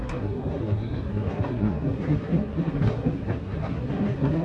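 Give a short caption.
VIA Rail Canadian's stainless-steel passenger train running at speed, heard from an open window alongside the cars: a steady rumble of wheels on track with scattered sharp clicks.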